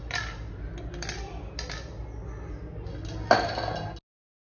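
A metal aerosol spray can of acrylic lacquer clinks and knocks as it is handled, with a louder knock about three and a half seconds in as it is set down on a concrete floor. The sound then cuts off abruptly.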